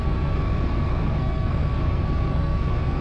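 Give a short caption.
Kubota M7060 tractor's four-cylinder diesel engine running steadily, heard from inside the cab.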